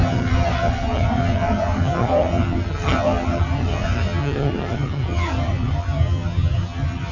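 Distant whine of an electric RC catamaran's motor, its pitch wavering up and down as the boat runs and turns on the water, over a steady low rumble.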